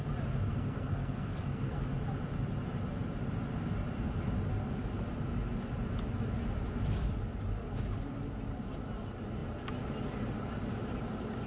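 Mercedes-Benz OM936LA Bluetec 6 inline-six diesel of a city bus idling with a steady low rumble.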